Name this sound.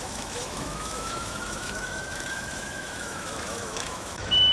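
siren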